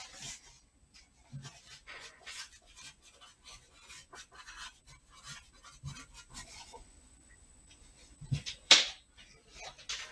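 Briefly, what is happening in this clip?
Light handling noises: small knocks, clicks and rustles of objects being moved on a desk.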